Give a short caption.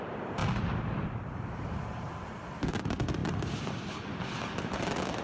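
Mascletà.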